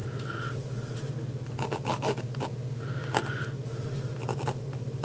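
Pencil scratching across a painted canvas in short, light strokes as a bird's outline is sketched, over a steady low hum.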